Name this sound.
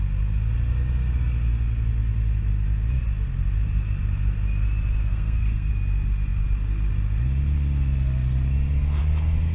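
motorcycle engine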